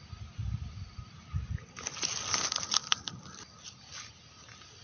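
Handling noise amid dry grass: a few dull low thumps in the first two seconds, then about a second and a half of crackling and rustling with sharp clicks.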